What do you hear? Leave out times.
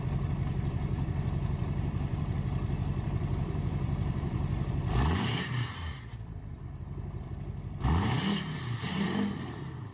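LLY Duramax 6.6 L turbo-diesel V8 running through a 5-inch stainless downpipe-back exhaust with no muffler.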